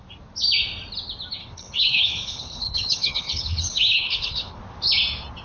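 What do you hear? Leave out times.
Small songbirds chirping and calling at a porch seed feeder: many short high chirps.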